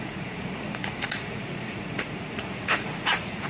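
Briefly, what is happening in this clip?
Cordless drill chucks being handled, hard metal parts clicking and knocking.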